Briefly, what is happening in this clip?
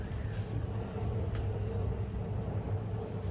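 Inside a JR Shinkaisoku electric train running on the line, with a steady low rumble of wheels on rail.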